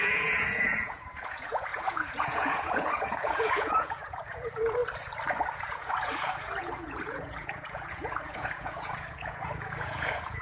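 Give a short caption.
Small splashes and water sounds of tilapia breaking the surface of a pond as they feed.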